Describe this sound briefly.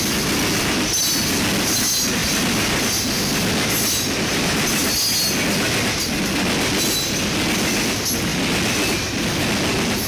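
Loaded CSX coke train's freight cars rolling past at close range. The wheels clack rhythmically over the track in a steady, loud run.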